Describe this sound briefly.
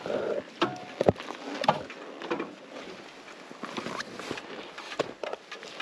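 Irregular knocks, clicks and scuffs as a rider gets off a parked motorcycle and steps onto gravel.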